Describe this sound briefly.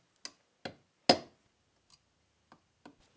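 Hammer striking a punch to drive a roll pin through the starter drive and shaft of a Briggs & Stratton electric starter: about eight sharp taps at uneven spacing.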